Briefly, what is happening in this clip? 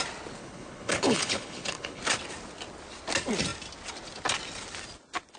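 Digging tools, picks, striking into earth on a hillside.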